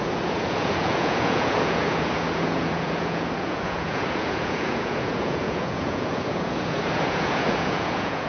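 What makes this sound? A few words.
sea waves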